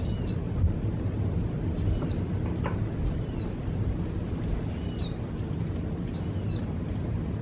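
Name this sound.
animal call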